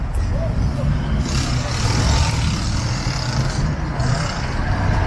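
City street traffic: a steady low rumble of passing vehicles, with tyre hiss rising about one and a half seconds in.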